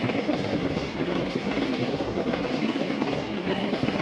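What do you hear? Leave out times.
Container freight train passing close by, its wagon wheels clattering steadily over the rails.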